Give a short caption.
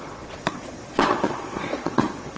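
Tennis rally.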